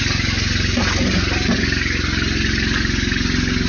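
A vehicle's engine running steadily, with two short knocks or rattles about a second and one and a half seconds in.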